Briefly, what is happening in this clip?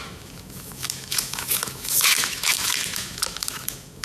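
A foil trading-card pack wrapper being torn open and crinkled by hand.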